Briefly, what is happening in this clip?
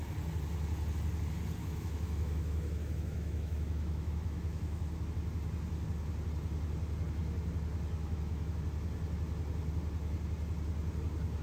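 Steady low drone of an express passenger train's diesel engines idling while it stands at the platform.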